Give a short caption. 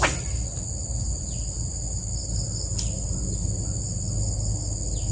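Insects chirring steadily and high.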